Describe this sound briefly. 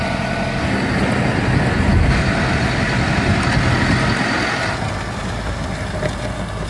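Massey Ferguson tractor's diesel engine running steadily under load while it pulls a rear grader blade along a gravel road.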